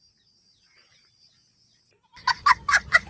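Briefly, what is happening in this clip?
Chicken clucking.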